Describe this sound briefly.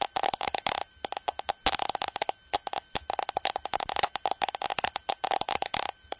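Software-simulated Geiger counter clicking rapidly and irregularly as it counts radiation from a virtual beta source: a dense, uneven crackle of clicks with short gaps, running throughout.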